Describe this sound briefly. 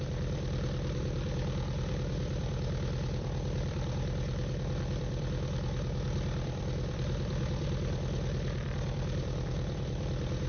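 Seven-cylinder Jacobs R-755-B2 radial engine of a Cessna 195B running steadily with its propeller turning, at a constant low speed with no change in rpm.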